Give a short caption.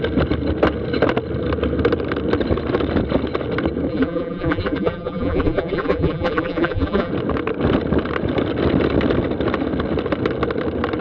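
Mountain bike riding fast down a dry dirt trail: a continuous rush of tyre and wind noise, broken by many quick clatters and knocks as the bike rattles over bumps, picked up on the action camera's own microphone.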